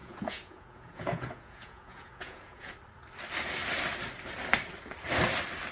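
A few light knocks as objects are shifted, then the crinkly rustle of a black plastic garbage bag being grabbed and handled through the second half, with one sharp snap about four and a half seconds in.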